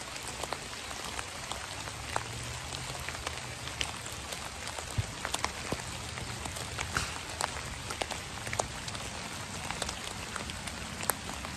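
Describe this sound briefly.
Rain pattering and dripping onto wet fallen leaves in a forest, a steady hiss dotted with sharper individual drops.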